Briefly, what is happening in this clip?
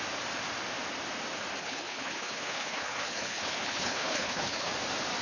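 Sea surf breaking and washing up the shore, heard as a steady rush of water without distinct wave crashes.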